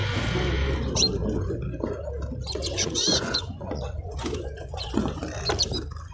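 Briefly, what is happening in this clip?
Small caged songbirds chirping: several short high calls.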